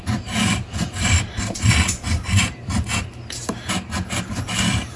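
A coin scratching the silver latex coating off a lottery scratch-off ticket lying on a wooden tabletop, in quick repeated scraping strokes.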